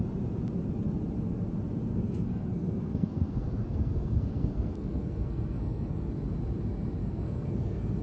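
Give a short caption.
Cabin noise inside an Airbus A350 airliner in flight: a steady, loud, low rumble of engines and rushing air.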